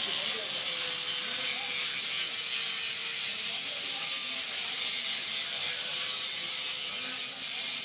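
Electric angle grinder grinding stone: a loud, steady, high grinding noise with a faint motor whine beneath it.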